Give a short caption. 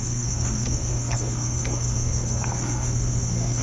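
A cricket trilling steadily and continuously at a high pitch, with a low steady hum underneath and a few faint clicks.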